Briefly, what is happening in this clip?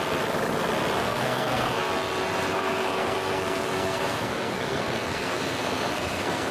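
Several moped engines running and revving on the move, their pitches rising and falling and overlapping, over a steady noisy rush.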